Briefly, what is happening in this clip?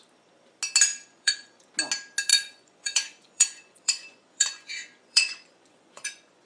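Metal spoon clinking against a ceramic soup bowl: a few ringing clinks.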